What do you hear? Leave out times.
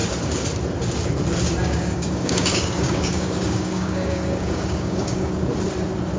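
Cabin sound of a single-decker bus in motion: the engine and road give a steady low drone with a constant tone, and body panels and fittings rattle and click throughout, louder in spells.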